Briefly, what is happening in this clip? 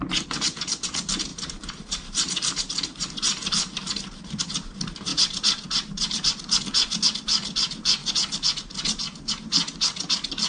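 Wooden stylus scratching the black coating off a scratch-art card in fast, short, rasping strokes, with a few brief pauses.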